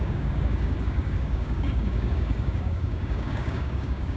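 Steady low rumble of city traffic, with a faint haze of general outdoor noise and no distinct events.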